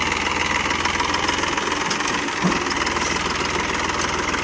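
Massey Ferguson 245 DI tractor's three-cylinder diesel engine running steadily with an even firing rhythm. A brief thump sounds about two and a half seconds in.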